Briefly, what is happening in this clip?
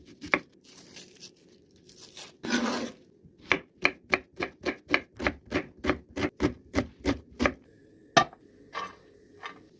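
Chef's knife chopping garlic cloves on a wooden cutting board: sharp taps of the blade on the wood in quick, even runs, with pauses between.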